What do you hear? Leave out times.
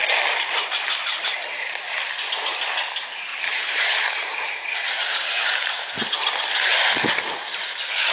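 Insects chirring without a break: a steady high-pitched buzz over a busy chirping, with a few faint scattered clicks.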